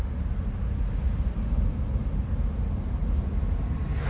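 Car driving along a highway: a steady low road rumble, with a brief whoosh as an oncoming minivan passes about four seconds in.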